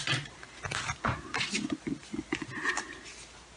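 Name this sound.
tape runner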